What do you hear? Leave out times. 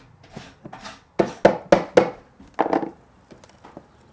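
Wooden knocks and cracks as a chisel and screwdriver pry the parting bead and weight-pocket pieces out of a sash window frame.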